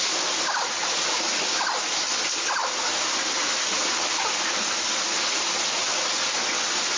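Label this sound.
bird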